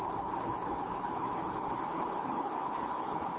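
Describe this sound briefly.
Handheld hair dryer running steadily while drying a freshly bathed cat's fur: a constant high whine over the rush of air.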